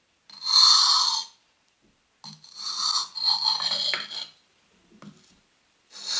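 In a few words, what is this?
sharpening stone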